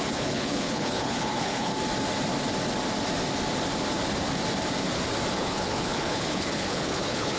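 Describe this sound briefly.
Drying blowers of a WashTec SoftCare 2 Pro rollover car wash running, a loud steady rush of air from the roof dryer nozzle over the car, with a faint whine that comes and goes.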